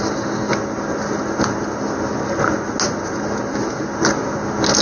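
Die-cut cardboard centering rings being popped out of their card sheet by hand: a handful of separate light clicks and snaps of card, the sharpest about three seconds in.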